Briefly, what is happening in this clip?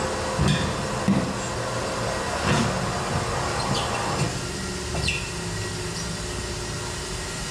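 John Bean tyre changer working a tyre off an aluminium alloy rim: the machine hums steadily as the turntable turns, with irregular knocks and clanks as the mounting head and tyre lever strike the rim and bead.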